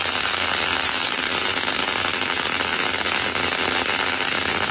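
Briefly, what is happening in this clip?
Stick welding arc from a 4 mm electrode at 145 amps on an R-Tech MIG 181 set to stick mode.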